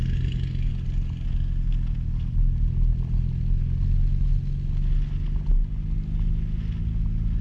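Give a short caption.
Rally car's engine running steadily at low revs as the car rolls slowly, with a deep rumble.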